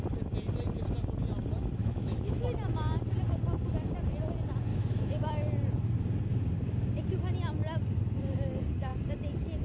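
Steady low rumble of wind and vehicle noise while riding through a street, with voices talking over it at intervals.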